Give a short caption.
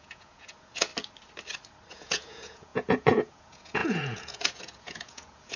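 Scissors snipping through black cardstock in a string of short, irregular cuts.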